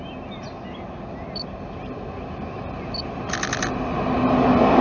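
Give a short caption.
ÖBB Class 2068 diesel-hydraulic shunting locomotive running light past.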